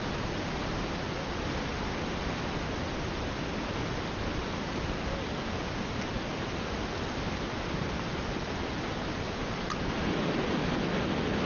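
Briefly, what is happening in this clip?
Steady rush of whitewater rapids.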